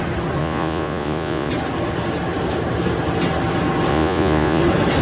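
Sawmill head-rig machinery running: a steady rumble and hum that grows louder through the second half.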